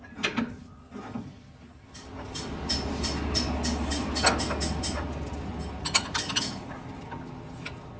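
Metal parts knocking and clattering in a metalworking workshop, a few separate knocks at first, then a dense run of clatter over a low machine hum that swells in the middle and fades near the end.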